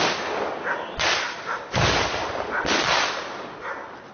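Four loud black-powder gunshots fired in quick succession, under a second apart, each followed by a fading echo.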